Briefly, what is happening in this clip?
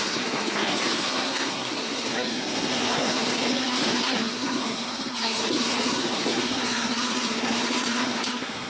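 Bottled-water seal-and-shrink packaging line running.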